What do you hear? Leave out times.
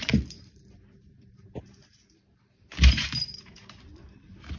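Two short bursts of metallic jingling, each with a soft thump.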